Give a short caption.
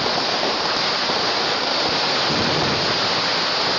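Dense, unbroken crackle of a fireworks barrage, with firecrackers exploding too fast to count, loud and steady like heavy rain.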